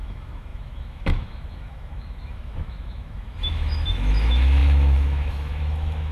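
A car door slams shut about half a second in, with a fainter knock a second and a half later; then the Mini's engine revs as the car pulls away, loudest about four and a half seconds in.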